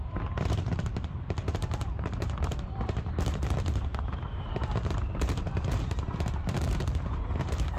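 Fireworks display: a rapid, unbroken barrage of bangs and crackling over a steady low rumble.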